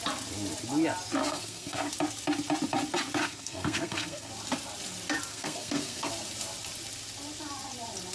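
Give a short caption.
Garlic and ginger sizzling in hot oil in a stainless steel stockpot, with a spoon scraping and clinking against the pot as it is stirred.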